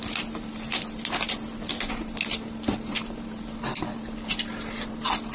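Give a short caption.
Close-mic mukbang eating sounds: a person chewing a mouthful of tiwul (steamed cassava rice) and spicy fish, with scattered irregular sharp clicks and crunches of the mouth and fingers, over a steady low hum.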